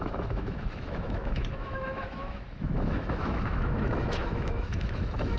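Mountain bike riding down a wet, muddy trail: wind buffeting the microphone, tyre noise and the bike's rattle, with sharp knocks over bumps. The wind rumble gets louder about two and a half seconds in.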